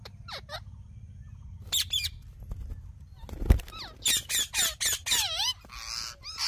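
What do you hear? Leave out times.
Rose-ringed parakeets calling with short squawks and chirps.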